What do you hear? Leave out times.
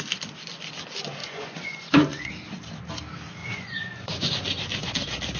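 Fillet knife slicing along a longfin tuna's back through skin and flesh, a quick rasping scrape stroke after stroke.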